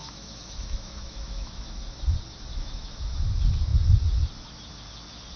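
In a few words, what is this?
insects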